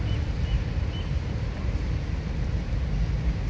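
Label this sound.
rain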